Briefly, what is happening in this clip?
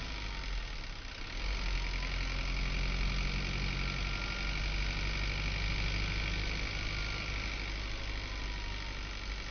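Hino Liesse bus's J05D 4.7-litre four-cylinder diesel running under way, its pitch climbing as it pulls through the gears.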